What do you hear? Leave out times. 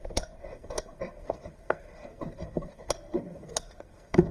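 Hand-held tin snips cutting around the edge of a thin sheet. There is an irregular run of sharp snip clicks, with the sheet rubbing and rustling as it is handled between cuts.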